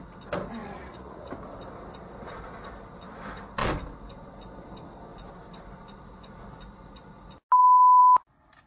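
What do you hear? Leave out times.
Heard from inside a semi-truck's cab.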